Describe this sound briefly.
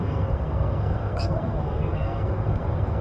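Steady low rumble of street background noise.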